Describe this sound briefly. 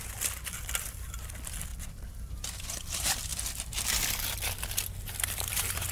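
Baking parchment and aluminium foil crinkling and rustling in irregular bursts as hands open foil-wrapped parchment parcels.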